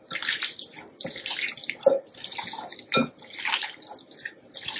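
Wet squelching and smacking of raw chicken thighs being massaged with oil and spice rub by a gloved hand in a glass bowl, in irregular strokes with a few sharper slaps.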